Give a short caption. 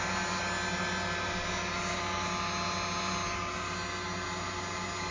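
Electric heat gun running, a steady blowing whir from its fan motor.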